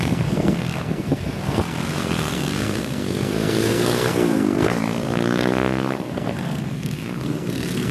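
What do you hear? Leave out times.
Several motocross dirt bikes racing past, their engines revving up and down through the gears, with pitch rising and falling as each bike goes by. A steady low engine drone runs underneath.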